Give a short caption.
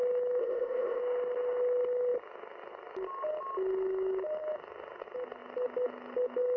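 The EI1CAH 8-metre propagation beacon heard as a tone through a receiver's audio over steady hiss.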